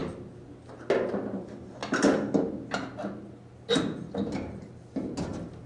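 Sheet-metal parts of a gas fireplace clanking and rattling in about ten irregular knocks as a trim panel is handled and fitted, one knock ringing briefly about four seconds in.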